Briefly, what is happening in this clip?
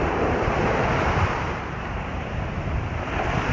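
Ocean surf breaking and washing through the shallows.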